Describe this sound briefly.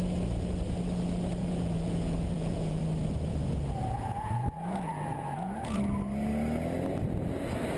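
Car engine pulling hard.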